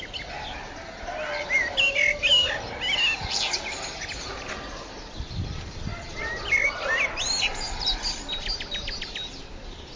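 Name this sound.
bird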